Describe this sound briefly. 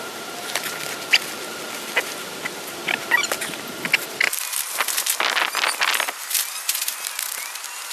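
Scattered rustles and light clicks of camping gear being packed away: a sleeping bag stuffed into a nylon stuff sack and its drawcord pulled tight.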